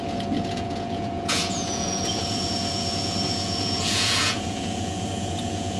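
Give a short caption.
HGMU-30R diesel-electric locomotive running steadily with a humming, tonal engine drone, heard from the locomotive as it rolls slowly through a station.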